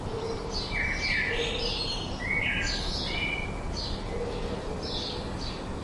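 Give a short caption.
Small songbirds chirping steadily.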